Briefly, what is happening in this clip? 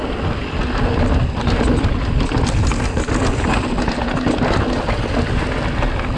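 Mountain bike riding a rough trail, heard through an action camera: wind noise on the microphone over a steady rumble of tyres and rattling of the bike.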